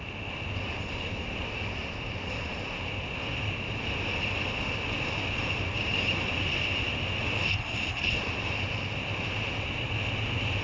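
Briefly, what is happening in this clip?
Wind rushing over the camera microphone and water hissing under a kiteboard riding across the sea, with a steady high whine throughout.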